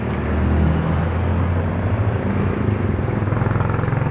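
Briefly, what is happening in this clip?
Steady hiss of heavy rain together with battered eggs sizzling in deep-frying oil.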